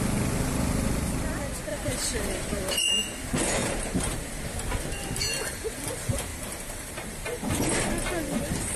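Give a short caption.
A boat's engine running with a steady low hum under passengers' background chatter.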